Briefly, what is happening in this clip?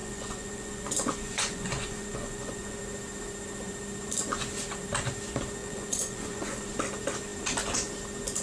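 Scattered light clicks and taps at irregular intervals, over a steady electrical hum.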